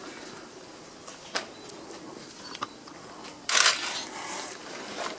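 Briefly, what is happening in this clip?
Low background with scattered short rustles and knocks, about half a dozen louder ones spread irregularly through it.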